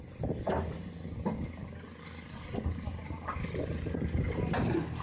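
Excavator's diesel engine running under load, with a few sharp knocks and cracks of stone and steel as its bucket pushes a sawn marble block away from the quarry bench.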